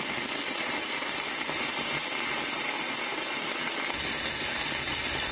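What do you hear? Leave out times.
An electric welding arc crackling and hissing steadily as metal is welded onto a rusty bayonet clamped in a vise.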